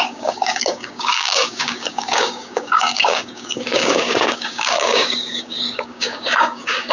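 A toddler chewing a mouthful of pizza, with irregular crunches and mouth clicks.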